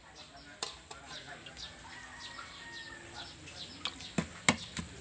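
Metal spoon clinking and scraping against a ceramic bowl while a thick, wet herb-and-frog dip is stirred, with a few sharp clinks in the second half. Faint bird calls in the background.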